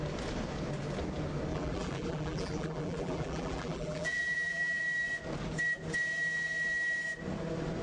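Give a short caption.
Manx Electric Railway tram car running along the track with a steady low hum.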